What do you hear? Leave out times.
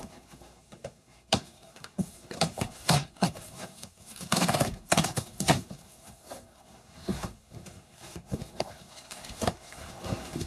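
Packaging being torn open and crinkled by hand, with irregular rustling bursts and scattered sharp clicks and taps.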